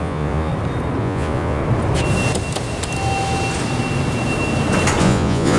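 Fujitec traction elevator doors sliding shut at a garage landing, with a few clicks and a steady high beep lasting about three seconds, over a loud, steady rushing noise.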